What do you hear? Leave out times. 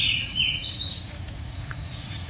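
Insects droning steadily at a high pitch, under birds calling.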